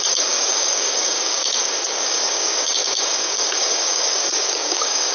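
Computer mouse clicks, several in quick pairs, followed by lighter taps on keyboard keys, over a steady faint hiss.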